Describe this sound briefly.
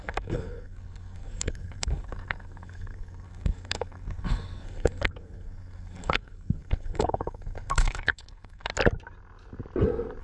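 Underwater sound picked up by a diving camera: scattered sharp clicks and crackles, bursts of gurgling bubbles, and a steady low hum underneath.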